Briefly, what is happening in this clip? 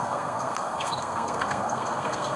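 Marsh ambience.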